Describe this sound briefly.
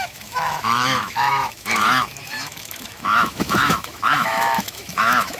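A flock of domestic geese honking.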